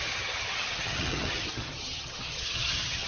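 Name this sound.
fish feed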